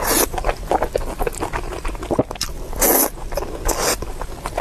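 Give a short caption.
A person eating close to the microphone: chewing and biting mouthfuls of food lifted with chopsticks.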